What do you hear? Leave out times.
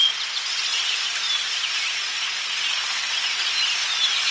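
Birds chirping and insects trilling.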